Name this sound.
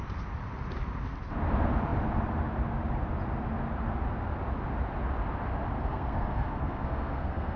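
ambient noise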